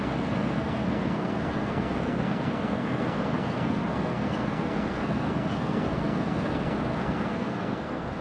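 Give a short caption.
Cold in-place asphalt recycling train at work.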